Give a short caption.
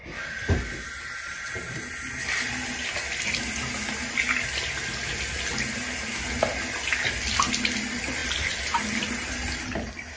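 Bathroom sink tap running, with small splashes as water is scooped onto a face.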